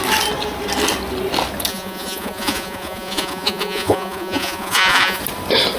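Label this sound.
tableware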